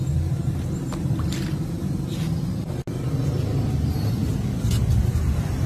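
Steady low rumble of street background noise, with a sudden brief cut-out about two and a half seconds in.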